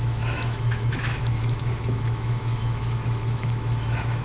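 Wire whisk stirring a lump of peanut butter into thick pancake batter in a glass bowl: faint, irregular wet stirring strokes. A steady low hum runs underneath.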